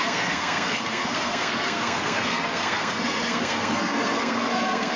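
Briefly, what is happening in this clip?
Model 1500 wood pallet crusher running under load, its electric motor and rotor making a loud, steady mechanical din with a constant low hum as wood is shredded into chips.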